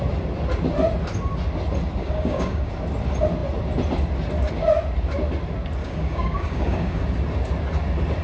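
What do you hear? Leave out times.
Electric train running along the track, heard from inside the driver's cab: a steady low rumble of wheels on rail, with scattered clicks and knocks from the wheels and rail joints.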